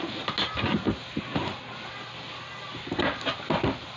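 Kitchen knife cutting a carrot against a plastic cutting board: a few sharp knocks, the loudest in a cluster from about three seconds in.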